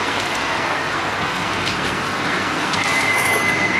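Steady hum of vehicle and traffic noise with a few faint clicks. A thin, steady high-pitched tone starts about three seconds in.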